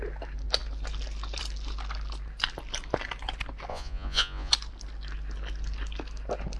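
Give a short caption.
Close-miked eating sounds: soft bites, chewing and wet mouth clicks as pieces of da menzi, a Northeastern Chinese starch dish with a meat filling, are eaten.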